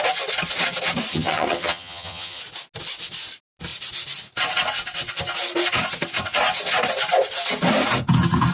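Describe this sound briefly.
Round-headed dish brush scrubbing a stainless steel sink spread with cleaning cream: the bristles rub back and forth over the metal in quick strokes. The sound stops briefly several times.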